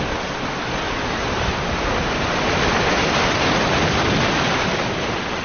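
Ocean surf rushing, one wave swelling to a peak about three and a half seconds in and then easing off.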